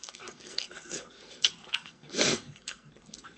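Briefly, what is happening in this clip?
Close-up eating sounds: wet chewing and lip-smacking, a run of short moist clicks.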